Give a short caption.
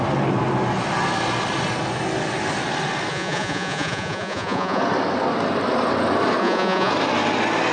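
A 1992 Honda Acty kei truck's small three-cylinder engine running as the truck drives, its note rising and falling with the throttle.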